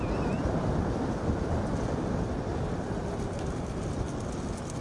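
Steady rumbling wind buffeting the microphone, mixed with road and engine noise from a vehicle moving at speed.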